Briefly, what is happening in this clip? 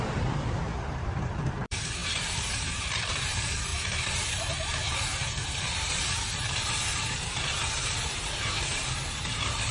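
Kutan cordless mini grass and hedge shear running with its short blade, cutting through weeds as a steady hissing noise over a low rumble.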